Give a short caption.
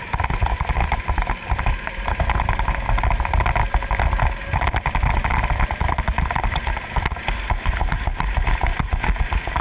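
Go-kart engine running hard on track, its pitch rising and falling as it revs out of and lifts into corners, under heavy wind buffeting and rumble on the onboard camera's microphone.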